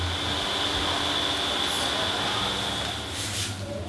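Steady low background hum with a thin high whine that fades near the end, where a brief plastic-bag rustle comes in.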